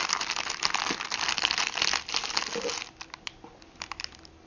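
A plastic Kit Kat snack bag crinkling as it is handled, with dense crackling for about three seconds and then only a few scattered crinkles.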